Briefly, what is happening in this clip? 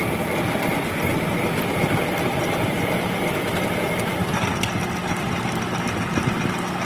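Metal lathe running steadily while its tool cuts grooves into a spinning steel part: a constant motor hum under the even hiss of the cut, with a few light ticks.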